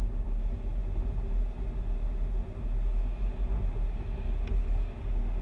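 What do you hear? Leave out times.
A car driving along at a steady pace, heard from inside the cabin: a steady low rumble of engine and tyres on the road.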